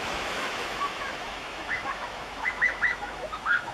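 A bird calling with a quick run of short calls, about half a dozen in the second half, over a steady hiss of wind and surf.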